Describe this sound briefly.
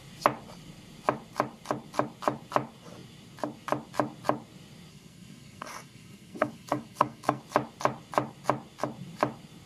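Kitchen knife chopping a red onion on a plastic cutting board.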